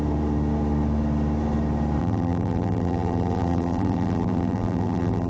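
Single-engine light aircraft's piston engine and propeller running steadily, heard from inside the cockpit, with an even drone that holds one pitch.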